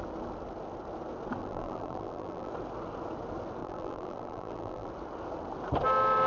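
Steady road and engine noise heard from inside a moving car, then a car horn sounds, held for about a second and a half near the end.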